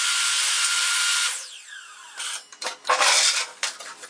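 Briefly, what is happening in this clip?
Jobsite table saw running steadily with a high motor whine while ripping a plywood panel to size.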